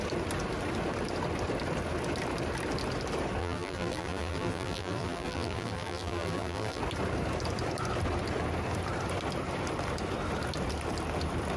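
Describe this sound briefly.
Heavy rain falling steadily, heard through an open car window: an even hiss scattered with the sharp ticks of single drops striking nearby.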